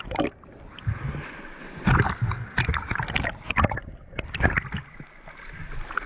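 Choppy sea surf washing and breaking over rocks at the waterline, with irregular splashes and gurgling close to the microphone as water sloshes over it.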